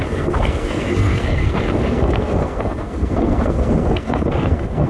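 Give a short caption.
Gusty storm wind of a tropical cyclone buffeting the microphone in uneven bursts, over the wash of surf breaking on the beach.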